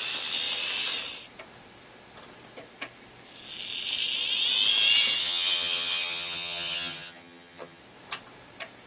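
The small electric motor and gearing of a TYCO/Mantua 0-4-0 HO model steam locomotive whine in high-pitched spells as it runs along the track: briefly at first, longer and louder from a few seconds in, and again near the end. Between the spells there are a few sharp clicks. The engine is running well after its restoration.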